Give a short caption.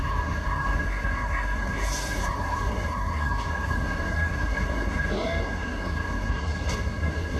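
Two diesel locomotives rumbling past at close range while the grade-crossing bells ring steadily.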